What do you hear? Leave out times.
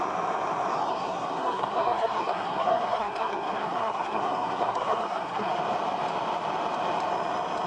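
Steady hissing rush of a handheld gas torch flame playing on a metal rear-drive hub, heating rusted, seized Allen screws so they will break loose.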